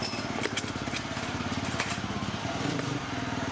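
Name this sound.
motorcycle engine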